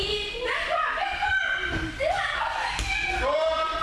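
Children's voices shouting and calling out in several high-pitched cries, rising and falling, during a running game in a large hall.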